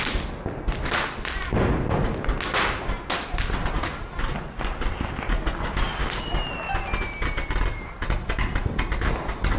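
Fireworks display: a rapid, irregular series of bangs and crackles from bursting aerial shells. A thin falling whistle runs from about six to eight seconds in.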